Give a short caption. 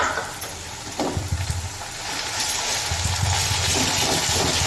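Ground masala frying in hot oil with onions in a brass kadhai. The first part is quiet apart from a few light clicks.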